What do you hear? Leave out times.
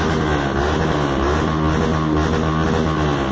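Yamaha Fazer 150's single-cylinder engine revved through a Roncar Coyote Two-Way Junior exhaust with its valve opened for the sport sound.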